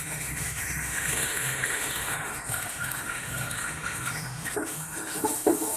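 Mutton pieces frying in hot oil in a pot, giving a steady sizzling hiss. A wooden spatula scrapes and stirs them a few seconds in.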